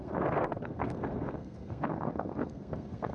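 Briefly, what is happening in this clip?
Wind buffeting the microphone in gusts: a loud rushing noise that surges and drops unevenly, with frequent sudden jolts.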